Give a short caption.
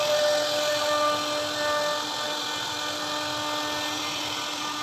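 CNC router spindle running at speed as its bit carves a relief pattern into a wooden door panel. It gives a steady whine.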